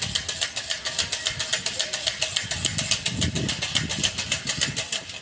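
Rapid, even clattering at about eight clicks a second that stops abruptly near the end, over an uneven low rumble that swells about halfway through.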